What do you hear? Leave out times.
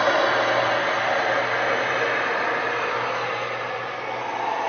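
Hand-held hair dryer blowing.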